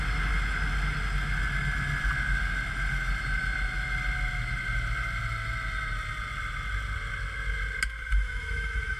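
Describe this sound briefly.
Zip-line trolley wheels running on a steel cable, a steady high whine over wind rumbling on the microphone, with one tone sinking slowly in pitch as the rider slows toward the base station.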